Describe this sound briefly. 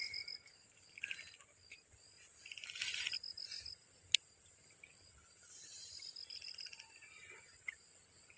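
Crickets and other night insects chirping in a steady pulsing high trill over a higher hiss. A few sharp clicks stand out.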